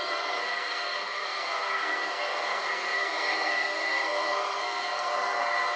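Electric rotary floor-cleaning machine running steadily, its pad spinning over a wet wood floor. The motor gives an even whine made of several steady tones.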